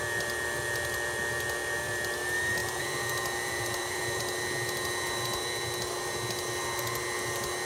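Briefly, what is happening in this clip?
Electric stand mixer running steadily as its beater mixes thick cake batter in a steel bowl.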